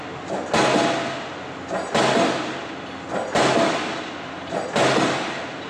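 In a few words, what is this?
pile driver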